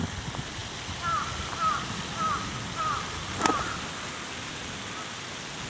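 A crow cawing about five times in quick succession, each caw short and bending downward in pitch, then a few fainter caws. A single sharp click comes partway through the series.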